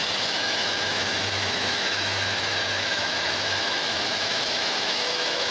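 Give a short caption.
Portable line boring machine running steadily, its boring bar cutting out the welded-up pivot bore of a John Deere front axle.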